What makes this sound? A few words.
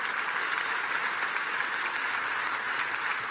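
applause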